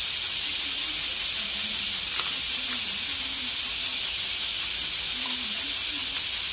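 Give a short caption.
Steady high hiss, with faint scattered soft sounds of a small dog chewing a meat-wrapped jerky treat.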